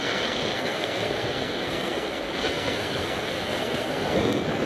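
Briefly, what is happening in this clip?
Wind buffeting an action camera's microphone while its wearer slides fast down a snowy piste, mixed with the rushing hiss of edges carving the snow. The noise is steady and loud.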